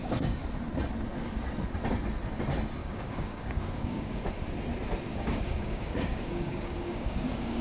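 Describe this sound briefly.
Passenger train running along the track: a steady rumble with irregular sharp clacks from the wheels passing over rail joints, heard through an open coach window.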